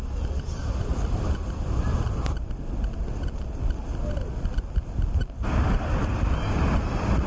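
Wind buffeting the built-in microphone of a Philips ESee CAM 150 pocket camcorder outdoors: a loud, uneven low rumble that starts abruptly just after the start and changes abruptly twice where shots are joined.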